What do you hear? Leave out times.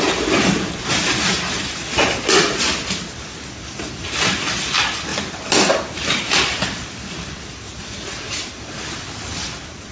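Rustling and crinkling of a disposable protective coverall and disposable gloves as the gloves are pulled on and worked over the sleeve cuffs, in irregular bursts with quiet spells between.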